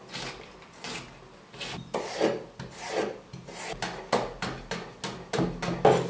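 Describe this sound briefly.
Chef's knife slicing cucumber and chopping green onions on a wooden cutting board.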